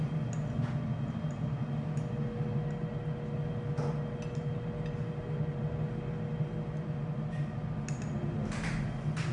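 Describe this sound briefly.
Steady low hum, most likely the extraction over a teppanyaki griddle, with scattered light clinks of metal utensils and tableware.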